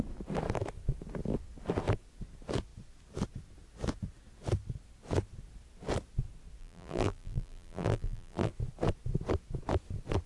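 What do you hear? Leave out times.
Makeup sponge patted against the ears of a binaural microphone.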